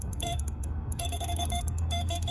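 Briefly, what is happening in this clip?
Carp-fishing bite alarm beeping rapidly in long runs, with a fast ticking between them. It signals a fish taking line off the rod.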